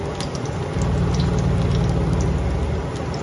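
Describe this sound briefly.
Eggplant slices sizzling in olive oil in a frying pan: a steady hiss with many small crackles and clicks as the slices are turned with metal tongs. A low hum comes and goes underneath.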